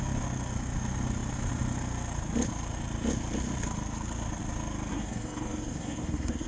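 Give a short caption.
Dirt bike engine running as the bike rides a rough trail.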